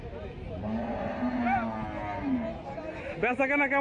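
One long moo from cattle, starting about a second in and lasting nearly two seconds, with a brief rise in pitch midway.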